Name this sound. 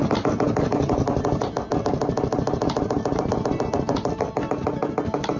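solenoid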